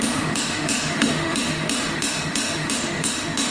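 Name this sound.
hammer on anvil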